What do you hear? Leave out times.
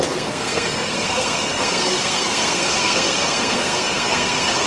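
Steady city street ambience: a continuous hum of distant traffic.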